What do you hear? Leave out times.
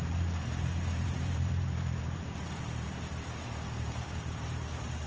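Diesel locomotive's multi-tone air horn sounding the grade-crossing signal as the train approaches: long, long, short, long.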